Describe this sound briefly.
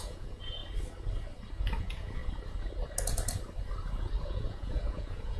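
Sparse, irregular computer keyboard keystrokes and mouse clicks.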